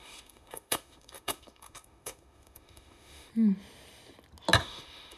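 A person chewing a mouthful of cooked broccoli with melted cheese, with scattered short wet clicks from the mouth. About two-thirds through there is a brief low "mm" hum, and a sharper click follows near the end.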